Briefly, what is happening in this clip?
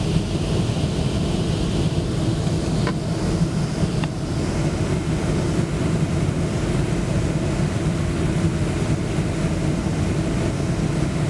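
Steady cabin noise of a Boeing 757 on final approach and landing: jet engines and rushing airflow heard through the cabin wall, with a low hum and a few steady engine tones.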